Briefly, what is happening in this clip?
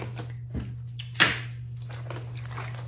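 Close-miked eating of a shrimp and snow crab boil.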